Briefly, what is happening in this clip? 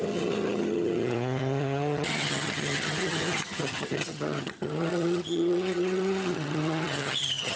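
Rally cars passing at speed, one after another, their engines revving hard. Repeated rising climbs in pitch are cut short by quick gear changes and drop away as each car goes by.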